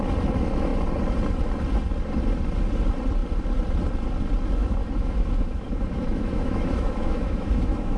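Motorcycle engine running steadily at cruising speed, its even hum mixed with low wind rumble on the microphone.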